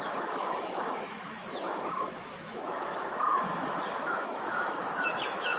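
Birds calling over a steady background hum: short calls repeat through the second half, and a quick burst of sharp calls comes about five seconds in, where mynas are gathering around a woodpecker's nest hole.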